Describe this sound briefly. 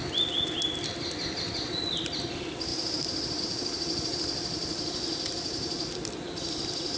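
Campfire crackling with scattered sharp pops, under a steady low rushing.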